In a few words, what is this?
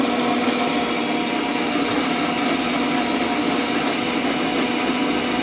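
mixer grinder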